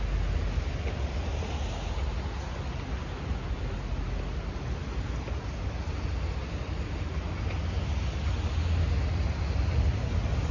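Steady road traffic noise with a heavy low rumble, with cars swelling past a couple of times.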